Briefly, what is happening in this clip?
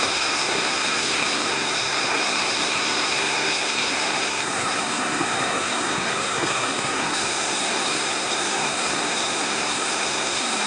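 F-35A Lightning II's single F135 turbofan running on the ground during hot-pit refuelling: a steady rush with high whining tones over it. The balance of the sound shifts abruptly a few times.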